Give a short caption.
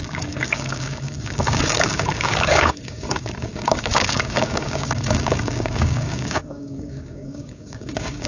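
Dried mud shapes crumbled by hand into a tub of water: crackly crunching as the lumps break, with crumbs and powder pattering and pouring into the water. It comes in bouts, with two short lulls.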